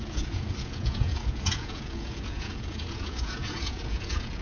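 A moving car heard from inside the cab: a steady low road and engine rumble with scattered small rattles and one sharp knock just under two seconds in.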